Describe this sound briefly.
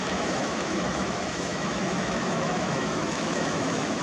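Airbus A321-200 jet airliner on final approach with its landing gear down.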